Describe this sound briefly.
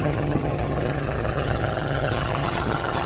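John Deere loader tractor's diesel engine running steadily at idle.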